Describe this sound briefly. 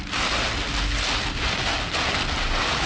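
Clear plastic packaging bag rustling and crinkling in a run of uneven swells as a pair of riding pants is pulled out of it.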